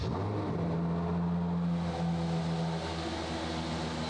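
Ferrari Monza SP2's V12 engine starting up: it fires about a quarter second in and settles into a steady idle.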